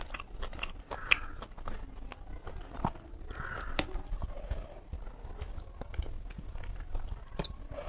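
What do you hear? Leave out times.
Close-miked eating.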